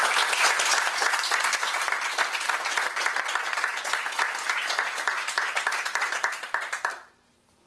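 A group of people clapping their hands: steady applause that thins out and stops about seven seconds in.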